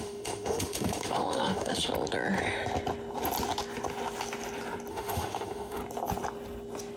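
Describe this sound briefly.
Metal necklace handled on a display bust: scattered light clicks and clinks of its chain and pendants.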